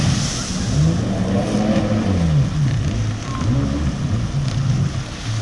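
Jet ski engine revving up and easing off as the craft turns on the water, its pitch rising and falling several times, over the hiss of water.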